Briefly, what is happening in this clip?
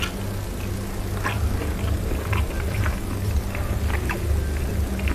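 Close-up mouth sounds of a person chewing soft rice and fish curry.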